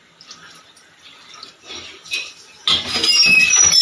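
Water poured from a plate into hot crab masala in a steel kadai. Loud sizzling with high hissing tones sets in suddenly about three seconds in, as the water hits the hot oil and spice paste to start the gravy.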